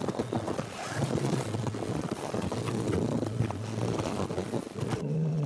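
A captured wolf growling low in long, drawn-out stretches, with snow crunching and rustling as it is handled.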